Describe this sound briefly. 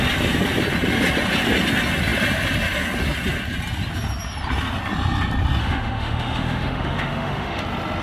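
Kubota M9540 tractor's four-cylinder diesel engine running steadily under load while pulling a disc harrow through dry soil.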